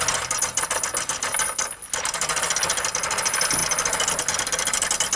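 A fast, steady rattle of clicks, with a brief dip about two seconds in, that stops suddenly at the end.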